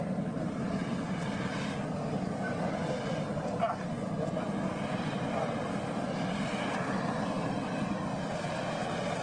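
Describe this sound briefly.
Propane gas torch burning with a steady, loud rushing noise as its flame singes the bristles off a slaughtered pig's carcass.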